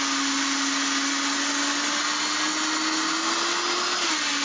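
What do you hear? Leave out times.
Vitamix blender motor running at high speed while emulsifying mayonnaise.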